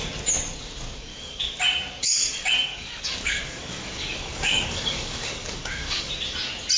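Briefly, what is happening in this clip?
A roomful of caged finches and lovebirds chirping and calling at once, many short high calls overlapping, with wings fluttering now and then.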